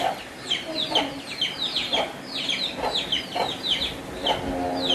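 Chickens clucking, with a quick run of short, high, falling peeps several times a second.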